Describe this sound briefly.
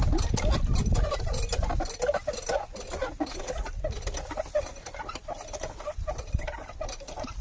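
Small engine of a field water pump running with a rapid, dense clatter.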